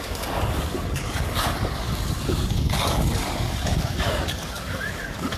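Wind buffeting the microphone, with a gritty scrape about every second and a half as shovels dig into gravel.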